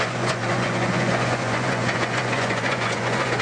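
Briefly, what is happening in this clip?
Diesel engines of heavy track-work machines running, with a fast rattling hammering over them.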